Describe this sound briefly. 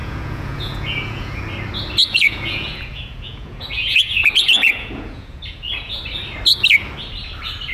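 Caged red-whiskered bulbul singing.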